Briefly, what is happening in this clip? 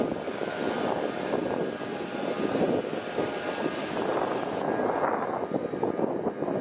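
Wind buffeting the camera microphone in gusts.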